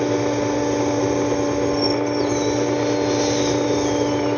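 Work Sharp power sharpener's motor running with a steady hum, spinning its abrasive disc while a rubber abrasive-cleaner block is pressed against it, adding a rubbing hiss. The cleaner is lifting metal filings that clog the abrasive.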